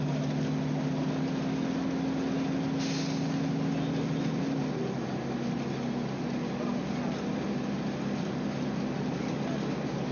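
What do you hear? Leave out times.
Motor vehicle running along at steady speed: a continuous engine hum with road noise.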